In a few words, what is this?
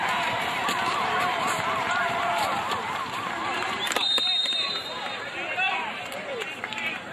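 crowd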